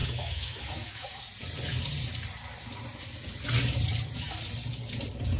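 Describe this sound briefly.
Water running from a tap into a sink.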